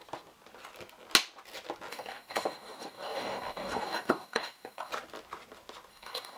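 Clear plastic blister packaging crinkling and crackling as it is handled and pried at to free a miniature, with irregular clicks and a sharp click about a second in.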